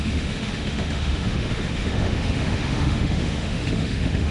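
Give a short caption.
Wind rushing over a microphone held out of a moving passenger train's window, over the steady rumble of the train running on the rails.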